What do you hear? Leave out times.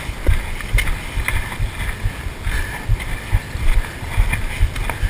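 Irregular low rumbling wind and body-movement noise on a chest-mounted action camera's microphone.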